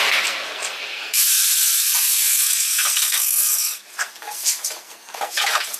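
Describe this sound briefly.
Bauer angle grinder with a cut-off disc cutting through a steel nut clamped in a bench vise: a loud, high grinding that comes in several runs with short pauses between.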